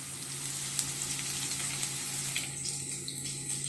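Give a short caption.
Sliced onions and green chillies frying in oil in a wok, a steady low sizzle with a faint hum beneath it.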